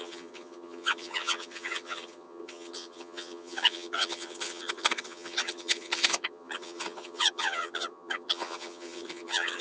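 Packing tape being cut and ripped off a large cardboard box, with cardboard scraping: an irregular string of short crackling rips and scratches, denser in clusters around the middle and near the end.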